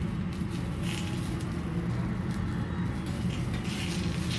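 Greens sizzling on a teppanyaki iron griddle while a metal spatula scrapes and turns them, with a few short scrapes standing out over a steady low hum.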